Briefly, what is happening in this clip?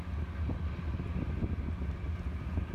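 Harbour tugboat's diesel engines running with a steady low drone, with wind on the microphone.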